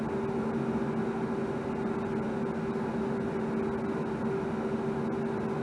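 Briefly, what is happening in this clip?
Steady machine hum: two low, steady tones over an even hiss.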